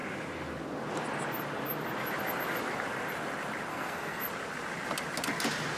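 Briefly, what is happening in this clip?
A car running, heard from inside the cabin.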